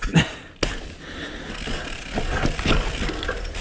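A downhill mountain bike rattling down a rough, rocky dirt trail: tyres crunching over dirt and rocks, with a steady run of clicks and knocks from the chain and frame over the bumps.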